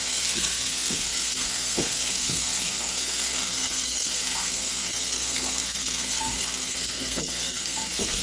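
Chicken searing in a hot pan: a steady sizzle, with a few light clicks.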